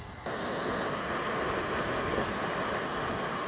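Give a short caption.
Fire apparatus running at a scene, a steady diesel engine noise.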